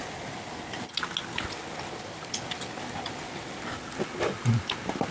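Mouth and hand sounds of people eating pizza and fried chicken: quiet chewing with scattered small clicks and crunches, and one sharper click about four and a half seconds in.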